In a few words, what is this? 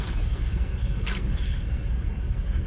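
paper handling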